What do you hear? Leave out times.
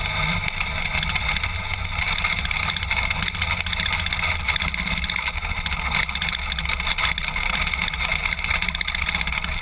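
BMW F800GS parallel-twin engine running steadily at low speed over gravel, heard from a camera mounted low on the bike.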